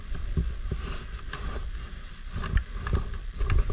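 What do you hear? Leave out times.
Wind rumbling on the microphone.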